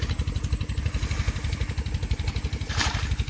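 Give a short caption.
Steady low drone of an engine running, with a few faint brief rustles.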